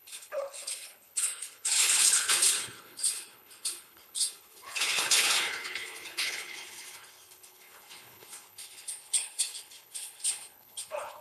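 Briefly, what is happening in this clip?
Steel sheep-yard panels and gates rattling and clanking in repeated bursts as sheep are handled in the race, loudest in two stretches mid-way.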